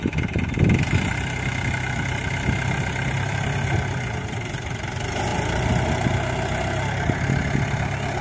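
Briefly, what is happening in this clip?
Mahindra tractor's diesel engine running steadily under load as it pulls a rotary tiller through a flooded paddy field.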